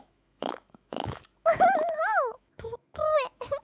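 Lip-popping beatbox sounds made with the mouth: a series of short, sharp pops, with a few pitched, wavering vocal sounds in between.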